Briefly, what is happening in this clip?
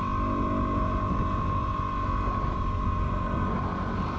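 Yamaha WR250R's 250 cc single-cylinder four-stroke engine running steadily under way on a dirt track.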